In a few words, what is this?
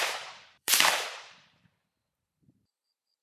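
rifle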